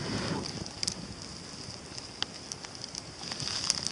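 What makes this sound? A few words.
campfire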